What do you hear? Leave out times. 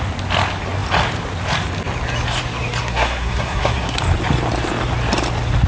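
Hoofbeats of a cutting horse on arena dirt as it darts and turns to hold a calf.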